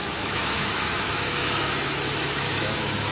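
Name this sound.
machinery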